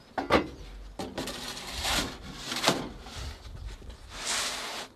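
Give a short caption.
Pizza peel scraping and knocking against the baking stone of an Ooni 3 pizza oven as the pizza is slid and turned: a few sharp knocks among rasping scrapes.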